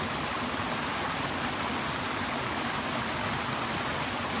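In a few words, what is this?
creek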